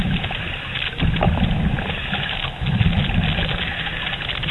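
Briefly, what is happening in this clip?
Muffled underwater noise heard through a camera's waterproof housing.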